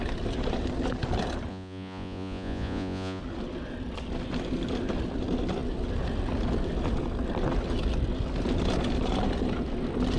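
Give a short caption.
Trek Marlin 7 hardtail mountain bike ridden along a dirt trail: tyres rolling over dirt, with frequent rattles and knocks from the bike over bumps, louder in surges on rougher or faster stretches.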